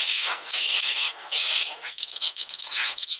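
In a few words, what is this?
handsaw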